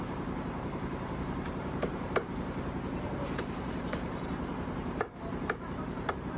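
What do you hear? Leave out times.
A heavy meat cleaver chopping through whole chickens on a wooden stump chopping block: about nine sharp chops, irregularly spaced, some in quick pairs. A steady low hum runs underneath.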